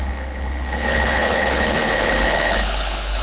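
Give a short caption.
SDS rotary hammer drill with a dust extraction attachment drilling into a concrete block.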